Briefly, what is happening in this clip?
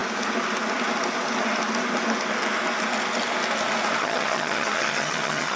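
N gauge Graham Farish Class 37 model diesel locomotive hauling a rake of tank wagons round the track: the small motor whirring steadily over the rattle of wheels on the rails, growing louder as the train comes nearer.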